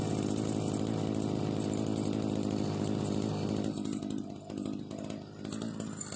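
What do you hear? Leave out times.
Two-stroke petrol brush cutter catching on the pull-start and running fast.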